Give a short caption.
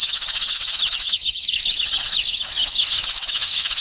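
A flock of Eurasian tree sparrows chirping constantly, many short calls overlapping into one dense chatter.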